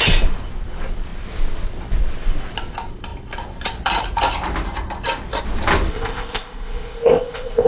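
Metal canning lid and screw band being fitted and twisted onto a glass quart jar of apple juice: a run of small scraping clicks and clinks, with one sharp metallic clink that rings briefly near the end.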